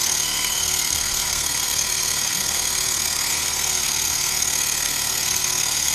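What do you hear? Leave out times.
Xiaomi Mi portable electric air compressor running steadily as it pumps up a car tyre, its small motor and pump holding an even pitch and level with a high whine on top. The tyre pressure is climbing toward a 33 psi target.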